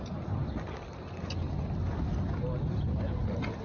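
Open-air city ambience: a steady low rumble of wind on the microphone, with faint voices of people nearby in the second half and a few light clicks.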